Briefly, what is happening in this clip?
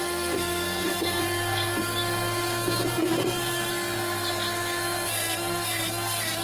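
Small corded handheld rotary tool running with a steady high whine, grinding the silvering and paint off the back of a glass mirror with a small disc.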